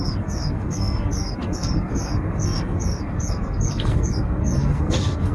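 Nestlings chirping in a steady run of short, high-pitched, falling cheeps, about three or four a second, the begging calls of young birds with gaping mouths. Under them is a steady low rumble, and there are a few brief rustles a little past the middle.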